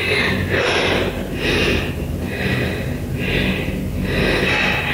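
A woman's heavy, quick panting close to the microphone, a little over one breath a second: she is out of breath from climbing many flights of stairs, her heartbeat pounding.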